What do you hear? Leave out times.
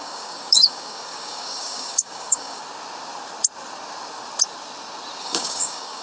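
Hawfinches calling.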